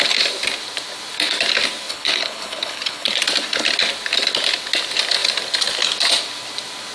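Computer keyboard typing in several short runs of quick keystrokes, with one louder key strike just after five and a half seconds in, after which the typing stops.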